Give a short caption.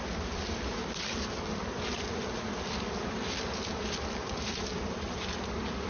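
A swarm of honey bees buzzing steadily around a wild honeycomb held in bare hands, with a few sharp clicks scattered through it.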